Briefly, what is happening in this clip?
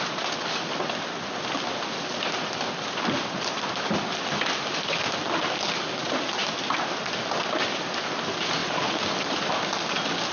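Hail and rain pelting down: a steady rush with many sharp clicks of hailstones striking the ground and hard surfaces.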